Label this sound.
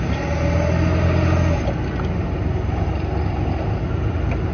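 forklift engine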